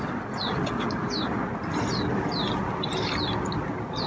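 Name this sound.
bird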